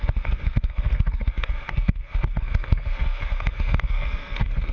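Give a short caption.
Soapbox cart coasting fast downhill: a continuous rumble and rattle of its wheels on the asphalt, with wind rushing over the onboard microphone.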